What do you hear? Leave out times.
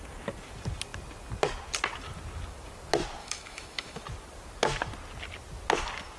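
A hatchet chopping into a thin wooden pole.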